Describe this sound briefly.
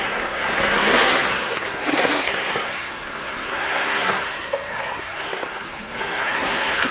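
Small sea waves breaking and washing over a pebble beach.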